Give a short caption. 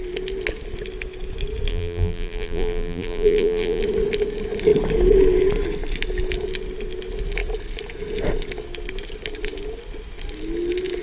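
Underwater sound picked up by the camera.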